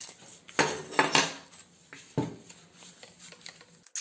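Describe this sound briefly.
Power tools working steel plate in a string of short bursts, with clicks and clanks of steel pieces handled on a steel table.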